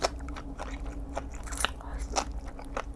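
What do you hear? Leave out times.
Close-miked biting and wet, sticky chewing of chewy rice-paper wraps filled with spicy buldak noodles.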